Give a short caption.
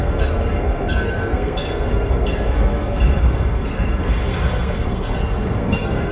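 Diesel locomotive rumbling steadily at idle.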